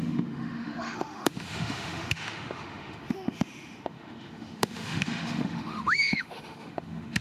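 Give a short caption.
Fireworks display: a rapid, irregular series of sharp bangs and cracks from shells bursting, with no long gap between them.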